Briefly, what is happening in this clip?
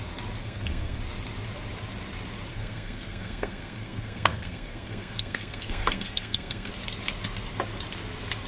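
Potato-and-chicken tikki patties shallow-frying in hot oil in a nonstick pan: a steady sizzle dotted with scattered sharp pops and crackles.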